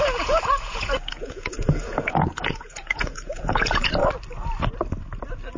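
River water splashing and slapping close by in an irregular run of sharp splashes, after a short stretch of voice at the start.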